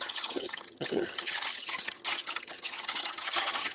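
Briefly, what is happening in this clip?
Crinkling and tearing of a trading-card cello pack's plastic wrapper as it is ripped open by hand. The crackle comes in three long spells, with short pauses between them.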